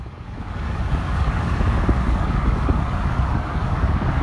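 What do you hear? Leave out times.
Car driving at highway speed: steady road and tyre rumble with wind rushing over the microphone.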